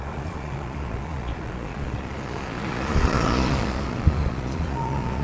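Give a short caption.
Road traffic heard from the roadside on a ride.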